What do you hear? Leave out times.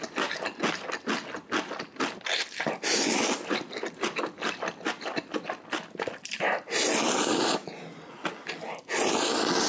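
A person slurping instant ramen noodles with four long, loud slurps, and wet chewing and smacking sounds between them.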